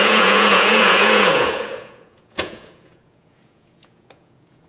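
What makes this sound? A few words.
blender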